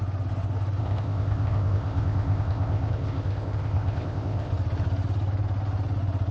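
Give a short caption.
Motorcycle engine running steadily at low speed while riding, a loud, even low hum with a fast, fine pulse.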